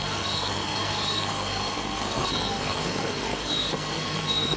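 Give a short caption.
Octocopter's electric motors and propellers running in flight, several wavering tones over a steady rush of noise.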